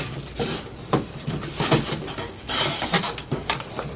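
Handling noise: scattered soft clicks, taps and rustles of things being moved and handled on a table.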